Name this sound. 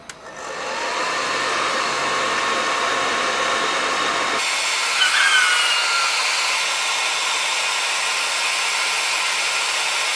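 hair dryer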